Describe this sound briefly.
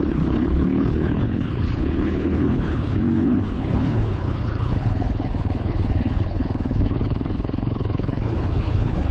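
Off-road dirt bike engine running hard on a trail, its pitch rising and falling again and again as the throttle is opened and closed.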